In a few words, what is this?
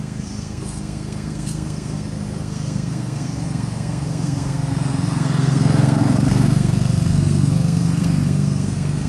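motor vehicle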